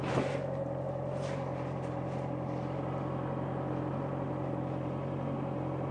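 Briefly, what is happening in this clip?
Honda CBR650R inline-four motorcycle engine running at steady revs.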